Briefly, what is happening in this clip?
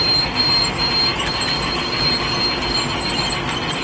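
HO scale model passenger train rolling along the track: a steady rumble of wheels on the rails, with a thin, steady high-pitched squeal over it.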